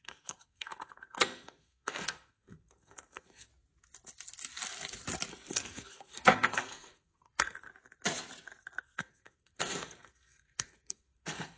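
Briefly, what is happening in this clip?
Hands opening a Chupa Chups chocolate surprise egg: a run of crinkling, tearing and cracking from the foil wrapper and chocolate shell, with sharp clicks from the plastic toy capsule.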